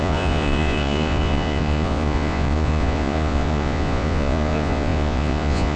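Steady outdoor traffic din at an airport kerb, with a constant low rumble and faint indistinct voices.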